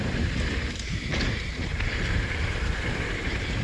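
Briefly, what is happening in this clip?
Wind rushing over a chest-mounted GoPro's microphone while a Trek Rail 7 electric mountain bike is ridden along a dirt trail, with tyre noise and occasional knocks and rattles from the bike over the ground.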